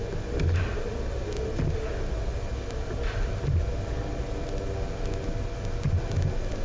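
Sparse computer keyboard keystrokes, a dull knock every second or so, over a steady low hum.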